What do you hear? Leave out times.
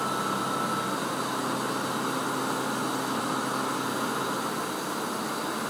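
CNC milling machine cutting Hastelloy with a 16 mm four-flute end mill at 1900 rpm under flood coolant: a steady, noisy machining whir with coolant spray.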